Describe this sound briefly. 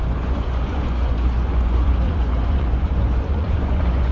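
Boat engine running steadily, a low rumble under a wash of water noise.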